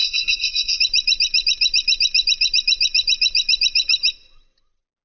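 Grey-and-buff woodpecker (caladi tikotok) calling: a rapid, even series of high notes, about seven a second, that stops about four and a half seconds in.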